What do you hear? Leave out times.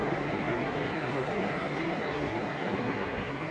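Airbus H120 (EC120) helicopter running steadily on the ground after landing, its Arrius turboshaft and rotor giving an even, unbroken noise.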